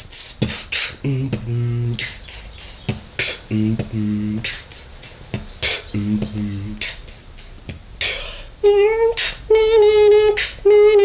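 Vocal beatboxing by one person: a fast run of mouth-made clicks, snare and hissy hi-hat strokes, broken up by short deep bass notes. From about two-thirds of the way in, a higher buzzing pitched tone is held between the percussive hits.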